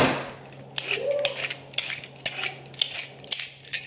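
A potato being peeled with a hand-held vegetable peeler: short rasping scrapes, about two or three a second, with a louder scrape at the very start.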